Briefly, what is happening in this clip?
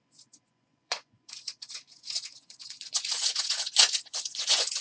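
Plastic wrapper of a basketball trading-card pack being torn open and crinkled.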